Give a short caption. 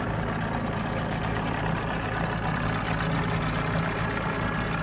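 An engine running steadily at idle: a low, even hum that holds without change.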